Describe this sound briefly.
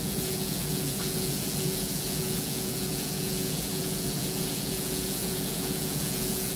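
Food frying in a pan on the stove, a steady sizzle with the occasional scrape of a spatula, over the steady hum of a range-hood extractor fan.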